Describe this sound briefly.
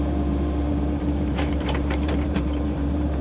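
Tracked excavator's diesel engine running steadily while its bucket digs and lifts soil.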